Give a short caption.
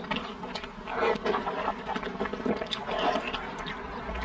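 Close-miked eating: a person chewing and slurping soft rice noodle rolls in chili sauce, with many short, irregular wet mouth sounds throughout.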